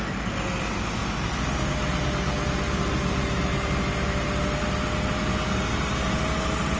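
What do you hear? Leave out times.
Diesel engines of a tractor and a Mercedes-Benz garbage truck running under heavy load as the tractor tows the stuck truck out of the mud, with a faint steady whine above the engines.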